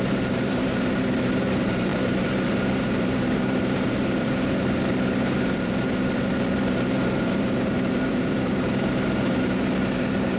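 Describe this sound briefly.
Steady drone of an aircraft's engine heard on board, unbroken and even, with several steady tones over a wide rushing noise.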